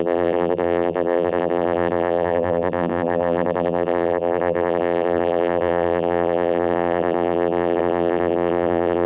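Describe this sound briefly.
Go-kart engine heard from onboard, running hard around a lap. Its pitch climbs in two long rising sweeps, each dropping away sharply as the driver comes off the throttle, with steadier running between.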